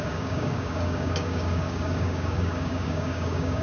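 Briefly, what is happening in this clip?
Stir-frying in a frying pan on a gas hob: a steady low hum, with scattered light clicks of long cooking chopsticks against the pan.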